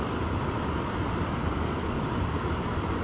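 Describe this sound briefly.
Steady rushing of a shallow, rocky river running over a small weir, an even noise that holds at one level throughout.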